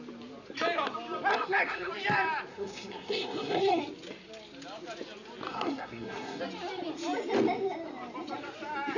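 Voices calling out and shouting across an amateur football pitch during play, with a sharp knock about two seconds in and another near the end.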